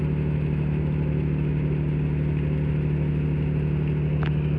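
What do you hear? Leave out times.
Cargo ship's diesel engine running with a steady low drone and a hiss of wind and water, heard from on deck.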